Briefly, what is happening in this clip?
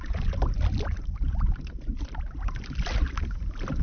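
Water sloshing and slapping irregularly against the hull of a pedal-drive fishing kayak under way on choppy water, with wind rumbling on the microphone.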